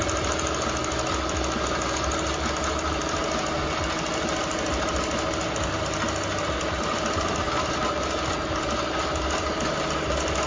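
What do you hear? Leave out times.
Bernina Q24 longarm quilting machine stitching continuously through a quilt during free-motion quilting, its motor and needle running with a steady hum.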